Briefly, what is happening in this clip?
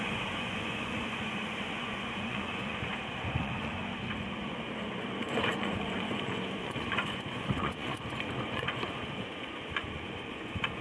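Riding noise picked up by a camera mounted on a cruiser bicycle rolling along a paved path.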